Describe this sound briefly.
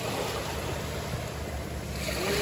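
Surf washing on a beach, with wind buffeting the microphone.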